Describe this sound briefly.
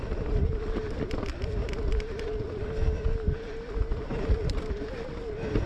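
Mountain bike rolling along at speed: a steady hum that wavers slightly in pitch, over a rumbling rolling noise and scattered knocks from the trail.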